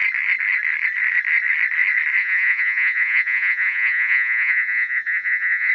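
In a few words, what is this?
frog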